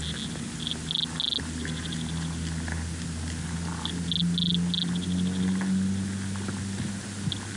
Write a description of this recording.
Recorded with an Aquarian Audio H2a hydrophone and a Sound Devices MixPre-3